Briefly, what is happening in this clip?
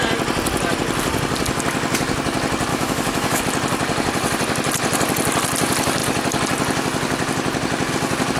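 A steady engine hum drones on without change, with a few faint sharp clicks over it.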